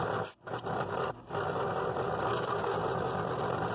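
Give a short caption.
Scroll saw running, its freshly fitted blade cutting through a thick glued-up blank that includes two layers of oak, a steady rapid chatter.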